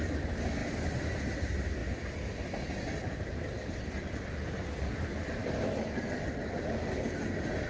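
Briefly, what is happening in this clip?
Freight cars (tank cars and covered hoppers) rolling past close by: a loud, steady noise of steel wheels running on the rails.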